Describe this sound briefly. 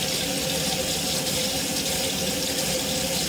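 Kitchen sink faucet running steadily, the stream splashing over hair and hands as the hair is wetted and rinsed under the tap, with a steady tone under the rush of water.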